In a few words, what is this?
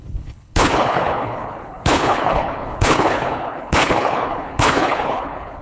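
pistol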